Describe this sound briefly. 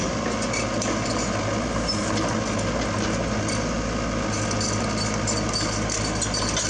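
Sany SY75C mini excavator's diesel engine running steadily while its steel crawler tracks clatter as it travels.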